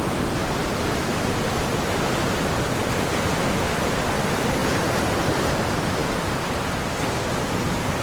On the coast, sound of the waves
Zoom H6 +Rode NT4
Taitung County, Taiwan, 29 October 2014, 12:23